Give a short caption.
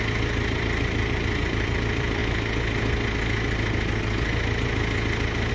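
Engine running steadily at idle, powering the hydraulics of a Palfinger PC2300 crane as its boom is drawn in.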